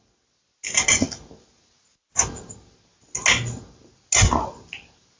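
A cleaver chopping through a broccoli head on a cutting board: four separate cuts, about a second apart.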